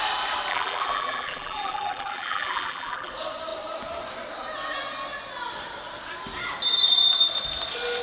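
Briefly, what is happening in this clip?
Indoor youth basketball game: a basketball bouncing on a hardwood gym floor, sneakers squeaking, and children's voices echoing in the hall.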